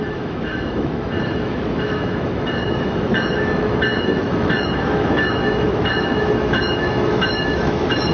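Amtrak passenger train led by a GE P42 diesel locomotive rolling past, its engine and wheels growing steadily louder as it comes up. A locomotive bell rings evenly, about three strikes every two seconds.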